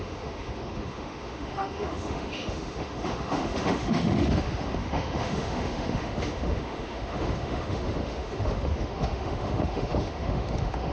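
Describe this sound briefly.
Mumbai suburban local train running at speed, heard from on board.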